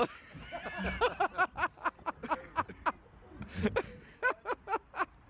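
A person laughing hard in rapid short bursts, two bouts of laughter with a brief pause between them.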